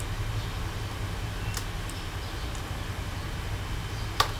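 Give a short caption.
A few sharp, scattered computer mouse clicks and keypresses.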